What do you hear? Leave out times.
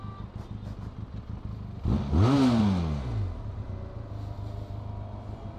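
Benelli TRK 502X parallel-twin motorcycle engine idling steadily.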